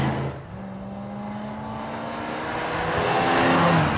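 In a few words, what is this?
pickup engine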